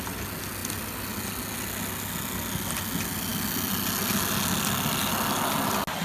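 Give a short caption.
Model railway Class 66 diesel locomotive running past on the layout track.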